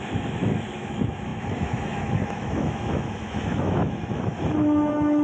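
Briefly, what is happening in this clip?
Running noise of a moving train heard through an open window, with wind on the microphone.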